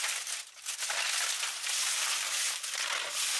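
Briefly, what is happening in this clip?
A plastic snack bag crinkling and rustling in bursts as it is handled and set down.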